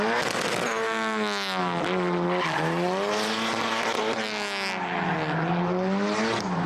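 Mazda Miata drift car's engine revving up and down in several swings as it slides, with tyre squeal over it.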